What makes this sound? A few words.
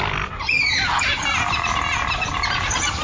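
wild dog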